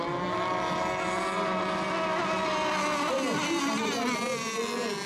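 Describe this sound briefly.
Several racing RC boats running flat out, their motors whining at high pitch with several pitches overlapping and sliding up and down as the boats pass and turn.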